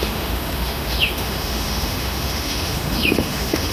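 A wild bird calling faintly, a short whistle that falls in pitch, repeated a few times, over quiet woodland ambience. Faint clicks and taps come near the end.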